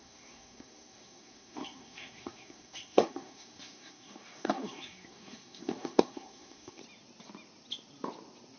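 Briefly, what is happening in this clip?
Tennis balls being struck by rackets and bouncing on the court during a rally.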